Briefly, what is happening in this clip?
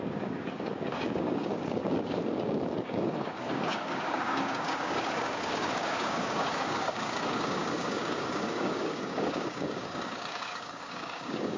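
Narrow-gauge diesel locomotive running past at close range.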